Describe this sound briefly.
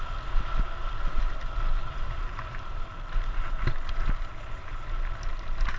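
Mountain bike rolling down a gravel forest trail, heard from a camera on the bike or rider: a steady low wind rumble on the microphone with tyres on loose stones, a few sharp knocks and rattles over bumps, and a faint steady high whine.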